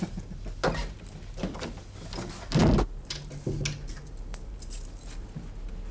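Keys jangling and clicking as a door is unlocked and opened, with a heavy thump about two and a half seconds in.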